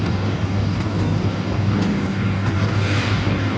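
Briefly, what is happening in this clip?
A wire supermarket shopping cart rattling and clattering.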